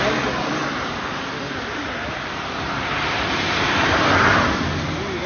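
A road vehicle passing: its noise builds to a peak about three-quarters of the way through and then eases off, over faint background voices.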